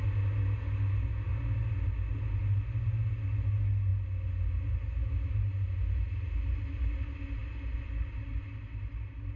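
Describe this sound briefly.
Mazda NB Miata's four-cylinder engine heard from inside the cabin, a steady low drone while driving.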